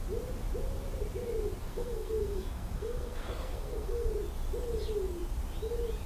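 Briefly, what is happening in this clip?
A dove cooing faintly.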